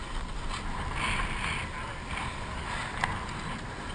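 Wind rumbling on an action camera's microphone, with one sharp knock about three seconds in.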